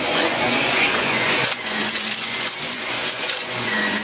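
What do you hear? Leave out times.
Shark upright vacuum cleaner running steadily over carpet, sucking up balloon scraps and crumbs with frequent crackles and rattles as the debris goes up into the machine.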